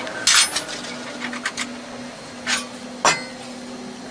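A few sharp metallic clinks and knocks of tools against a large wood lathe's steel rest, the loudest about half a second in, over a faint steady hum of the lathe running.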